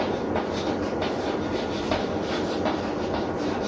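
Handwriting: a quick series of short, irregular writing strokes over a steady faint room hiss.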